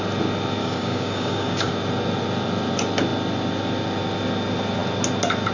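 Steady machine hum in a workshop, with scattered light metallic clicks as pliers grip a small cutter and work its shank in and out of a freshly reamed bore.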